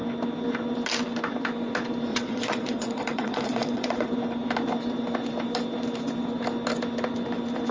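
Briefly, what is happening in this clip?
Irregular small metal clicks and taps as an outboard carburetor is taken apart by hand with tools, over a steady low hum.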